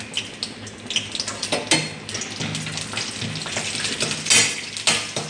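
Cashews and green chillies frying in oil in a metal kadai, stirred with a metal spatula that scrapes against the pan several times, with a few sharp strokes in the second half standing out over a soft sizzle.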